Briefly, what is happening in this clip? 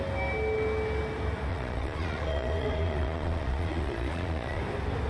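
Railway station platform ambience: a steady low rumble under distant voices, with a few short held tones now and then.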